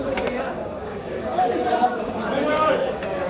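Chatter of many voices in a busy fish market, with a few sharp clicks of a large knife working along the scaly side of a big rohu carp on a wooden block.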